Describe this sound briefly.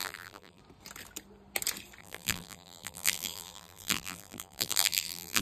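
A thin glaze of ice cracking and crunching as fingers press it and peel it off a car's painted body panels, in many irregular sharp snaps.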